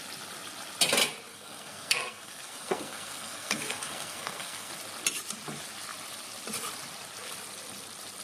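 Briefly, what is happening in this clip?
Chicken curry sizzling in an iron kadai, with a metal ladle stirring it, clinking and scraping against the pan in irregular knocks.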